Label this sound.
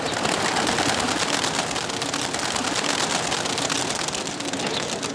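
pigeons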